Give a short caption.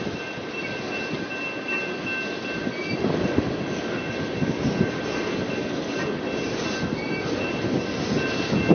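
Ballast hopper cars of a rock train rolling past, wheels clacking over rail joints in irregular clusters over a steady rumble, with a faint steady high tone throughout.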